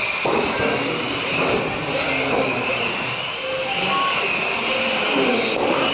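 Electric radio-controlled mini cars racing: a steady high motor whine that wavers up and down with the throttle, with voices chatting underneath.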